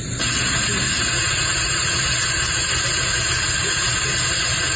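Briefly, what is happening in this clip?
Compressed air hissing steadily through a venturi-type vacuum coolant refill tool as it pulls a vacuum on the car's cooling system.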